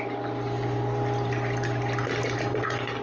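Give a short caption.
Water running and splashing in a homemade miniature model toilet, with several sharp knocks from handling it, over a steady hum.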